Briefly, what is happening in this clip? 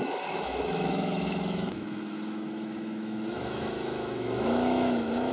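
Cars driving past one after another, starting with a classic Chevrolet Camaro pulling onto the road with its engine accelerating and revving up and down.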